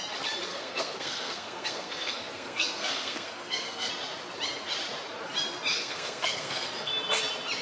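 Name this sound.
animal call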